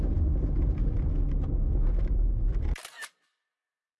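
Off-road vehicle driving on a sand dune, heard from a hood-mounted camera: a loud, irregular rumble of engine, tyres on sand and wind on the microphone, with scattered crackles. It breaks off in a brief burst of clicks about three seconds in and cuts to silence.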